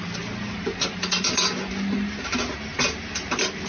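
Several sharp metallic clicks and taps as the drill press's painted sheet-metal belt cover is handled and lifted open, over a faint steady low hum.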